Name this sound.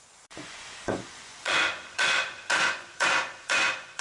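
hammer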